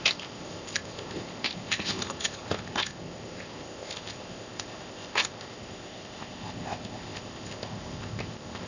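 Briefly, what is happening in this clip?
Close-miked chewing of soft, buttery cheese bread.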